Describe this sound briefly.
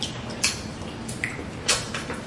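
Close-miked eating of a seafood boil.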